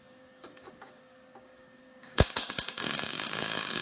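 MIG welder tacking a sheet-steel patch panel: the arc strikes about two seconds in with a few sharp pops, then settles into a steady crackling sizzle for about a second before cutting off at the end. A few light clicks come before it.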